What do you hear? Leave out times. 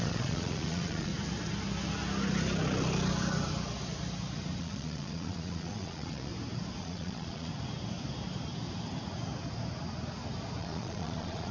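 Steady outdoor traffic noise from passing vehicles.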